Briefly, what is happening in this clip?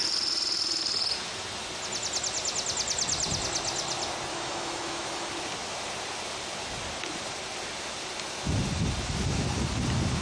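Summer insects in open country.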